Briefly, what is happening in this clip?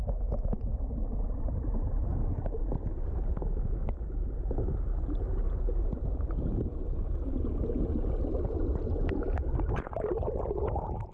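Shallow river rapids rushing over rocks, a steady hiss of water.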